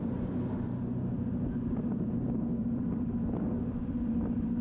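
Jet boat's twin 496-cubic-inch V8 engines running steadily underway, a low even drone with a constant pitch.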